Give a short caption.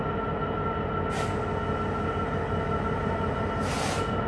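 DB Cargo Class 66 diesel-electric locomotive (EMD two-stroke V12) approaching at the head of a freight train, its engine running with a steady whine over the rumble of the train.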